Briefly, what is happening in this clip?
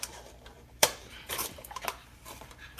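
Rubber bands being stretched over a foam wing and a plastic-bottle fuselage: scattered rubbing, rustling and light clicks as the parts are handled.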